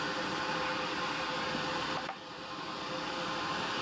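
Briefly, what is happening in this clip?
Steady drone of a workshop machine running: a constant hum with a few held tones over an even rushing noise.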